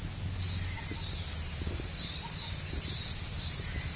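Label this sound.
bird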